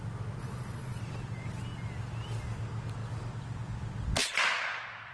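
A single .22 LR rifle shot about four seconds in, followed a moment later by a second sharp crack and a fading ring.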